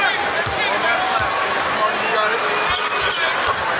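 A basketball bouncing on the hardwood court, a few separate thuds, over the general noise of an arena crowd. The sound drops out for a moment just after the start, at an edit cut.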